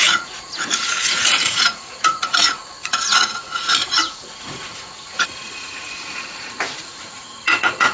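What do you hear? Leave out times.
Steel bricklaying trowel scraping and spreading cement mortar on bricks, in irregular bursts of gritty scraping broken by sharp taps of the blade against brick.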